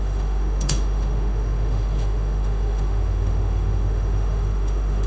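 Steady low hum with a single sharp click about half a second in and a few faint ticks after it, from a wire hook and plastic cut-out shape being handled as the shape is hung on the stand.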